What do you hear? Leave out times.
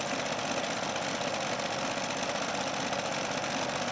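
Sewing machine running fast and steadily.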